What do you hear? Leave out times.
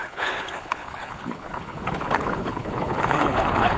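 Wind rushing over an action camera's microphone while riding an e-mountain bike, with the tyres rolling over the trail.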